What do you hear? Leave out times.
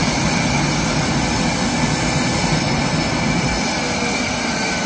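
Gripen C fighter's single Volvo RM12 jet engine.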